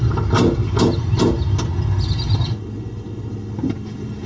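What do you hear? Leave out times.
Household knocks and clatter over a steady low hum.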